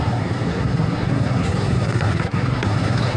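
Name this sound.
engine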